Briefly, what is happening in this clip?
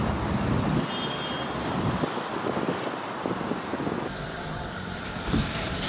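Street traffic noise: a steady rumble of passing road vehicles.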